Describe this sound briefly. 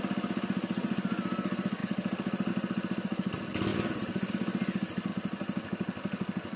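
Small gasoline engine of a portable water pump running steadily at a constant speed.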